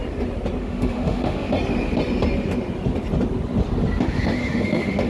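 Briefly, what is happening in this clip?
NS VIRM double-deck electric train rolling past, its wheels clicking sharply over rail joints and points, with a few brief wheel squeals.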